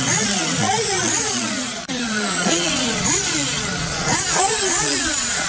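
Several nitro RC car engines running at high revs, their pitch rising and falling over and over as the throttle opens and closes, over a steady low hum. The sound drops out briefly about one and a half seconds in.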